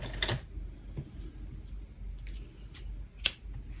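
Scissors cutting a strand of worsted-weight acrylic yarn to fasten off, with one sharp snip about three and a half seconds in and a few fainter clicks and rustles of handling before it.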